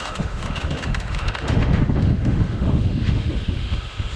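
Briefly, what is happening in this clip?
Wind buffeting the microphone of a camera on a cyclocross bike riding over bumpy grass and dirt, with many short rattles and knocks from the bike throughout.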